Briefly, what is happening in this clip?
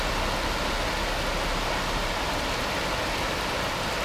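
Fast-flowing river water rushing steadily: an even hiss with no distinct events.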